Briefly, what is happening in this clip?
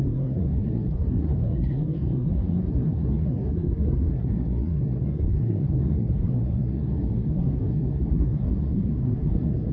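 Airliner's jet engines at climb power heard inside the cabin: a steady low rumble just after take-off.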